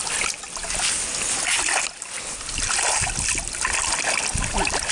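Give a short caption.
Water sloshing and splashing as a person wades knee-deep through a shallow lake, in uneven bursts with each stride.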